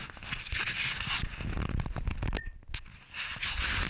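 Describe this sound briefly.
Rough rustling and scraping against a body-worn camera's microphone.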